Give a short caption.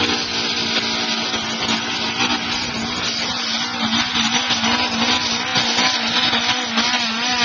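Modified four-cylinder garden tractor engine running flat out under load as it drags a weight-transfer pulling sled, a steady high-pitched drone held at near-constant revs.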